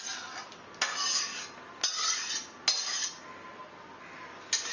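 Spatula scraping potato curry out of a metal kadai into a ceramic bowl. Five strokes come about a second apart, each a sharp knock followed by a short scrape.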